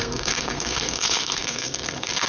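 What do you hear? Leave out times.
Plastic foil wrapper of a baseball card pack crinkling and tearing as it is opened.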